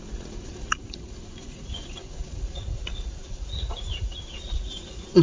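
Soft clicks and rustles of hands working a small lime over coconut-shell bowls, with faint high chirps in the background. The loudest thing is a short sound sliding down in pitch about five seconds in.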